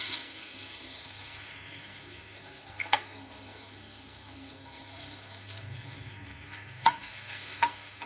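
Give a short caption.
Paneer cubes frying in hot oil in a pan: a steady sizzle with scattered sharp clicks.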